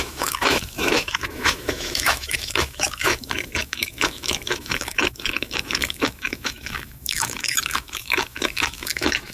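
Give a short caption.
Close-miked chewing of raw shrimp with flying fish roe: a dense run of wet crunches and small popping clicks.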